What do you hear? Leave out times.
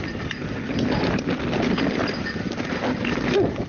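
Mountain bike riding down a dirt singletrack: tyres rolling over dirt and dry leaves, with the bike rattling and clicking over bumps.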